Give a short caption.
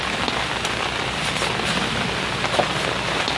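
Steady rain falling on a lake surface and the bank, an even hiss with a few sharp ticks of drops landing close by.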